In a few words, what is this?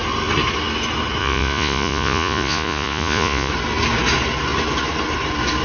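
tractor engine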